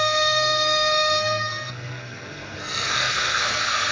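Sound decoder of a ROCO model ÖBB 1014 electric locomotive sounding its horn through the model's small speaker: one blast of about two seconds. About three seconds in, a steady rushing hiss starts and keeps going.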